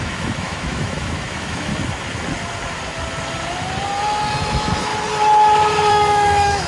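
RC speedboat's brushless electric motor whining at high speed as the boat passes close by. The whine rises in pitch about three and a half seconds in, is loudest a little later, then falls away shortly before the end.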